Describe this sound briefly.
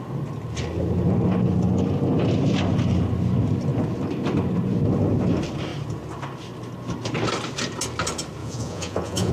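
SUV engine pulling through a muddy off-road track with a low rumble and sloshing mud.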